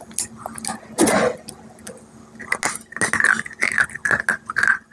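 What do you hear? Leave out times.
Crisp crunching bites and chewing of a hard, chalky white block.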